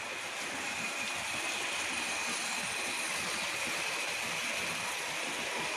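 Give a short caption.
H0 scale model trains running on the layout, a steady rolling rush of wheels on the rails.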